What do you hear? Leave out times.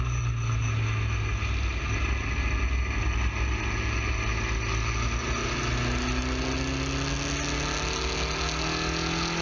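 Spec Racer Ford's four-cylinder engine at racing speed, heard onboard. The revs climb repeatedly and drop sharply at several upshifts.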